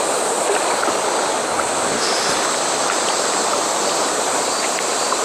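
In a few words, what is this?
river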